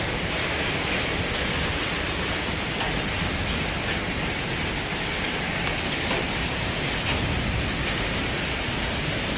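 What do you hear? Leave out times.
Heavy rain mixed with hail falling, a steady hiss with a few sharp ticks.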